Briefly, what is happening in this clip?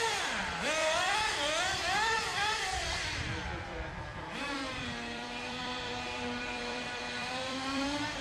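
Small nitro glow engines of HPI MT2 RC monster trucks running at high revs, the pitch rising and falling again and again as the trucks speed up and slow down.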